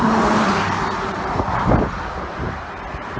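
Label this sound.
turboprop airplane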